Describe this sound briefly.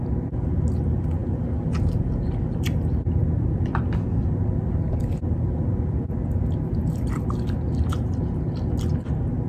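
A person chewing and smacking while eating salmon dipped in melted butter, with scattered short wet clicks of the mouth and fingers over a steady low hum.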